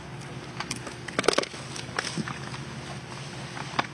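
A golf driver striking the ball off the tee: one sharp crack about one and a half seconds in, over faint outdoor background with a few light clicks.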